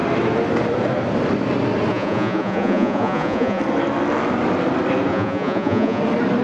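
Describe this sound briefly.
A pack of GT race cars, Mercedes-Benz SLS AMG GT3s and Porsche 911 GT3s among them, running hard through a corner. Several engines are heard at once, each rising in pitch as the cars accelerate, one car after another.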